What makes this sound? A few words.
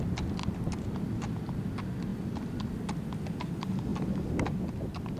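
horse hooves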